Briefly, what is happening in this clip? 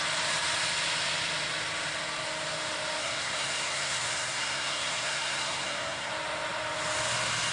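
New Holland T7.290 tractor's six-cylinder diesel engine running steadily under load while pulling a Horsch Serto 12 SC seed drill, with a steady whine over the engine hum.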